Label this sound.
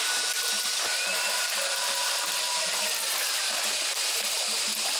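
rooster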